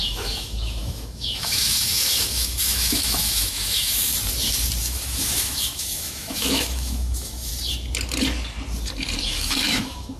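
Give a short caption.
Straw bedding rustling and crunching in short bouts under a newborn calf's hooves as it steps about, over a low steady hum.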